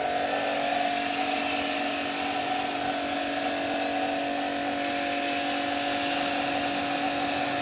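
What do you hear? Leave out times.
Agrimate AM-PW165-PRO pressure washer running: a steady motor hum and pump whine over the hiss of the water jet.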